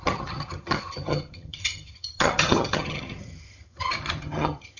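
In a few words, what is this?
hand tool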